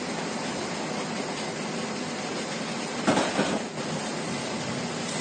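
Steady background hiss, with a short soft rustle a little over three seconds in and a fainter one near the end: hands rolling yeast bread dough into a log on the work surface.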